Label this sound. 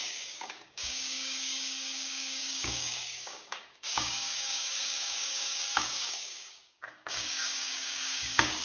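electric screwdriver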